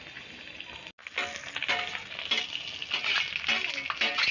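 Hot oil sizzling in an iron kadai over a wood fire: paneer cubes deep-frying, then, after a brief break in the sound about a second in, louder sizzling of chopped onion frying in the oil.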